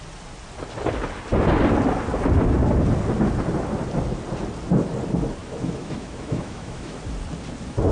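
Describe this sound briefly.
Steady rain with rolling thunder.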